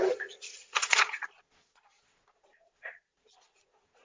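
A voice says "so", a brief noisy sound follows about a second in, then near silence with one faint tick.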